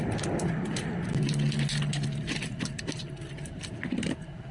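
A sticky slime mixture being stirred and scraped in a plastic bowl, making many small wet clicks and pops. Two louder clicks come near the end as the thickened lump is pulled up out of the bowl.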